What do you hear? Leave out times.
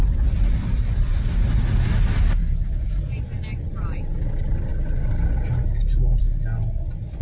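A vehicle's engine and road noise heard from inside the cabin: a steady low rumble while driving.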